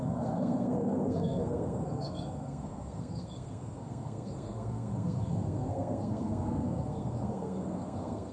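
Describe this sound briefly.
A distant leaf blower running.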